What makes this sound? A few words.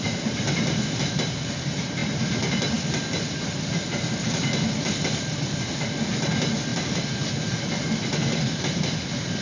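freight train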